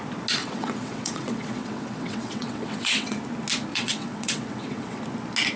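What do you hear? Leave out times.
Crab leg shells being cracked and snapped apart by hand: a string of sharp cracks and clicks at uneven intervals.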